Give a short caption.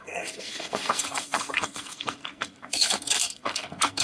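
Close-up wet chewing and smacking of a person eating soft steamed scallops, a dense run of short clicks in clusters with brief pauses between mouthfuls.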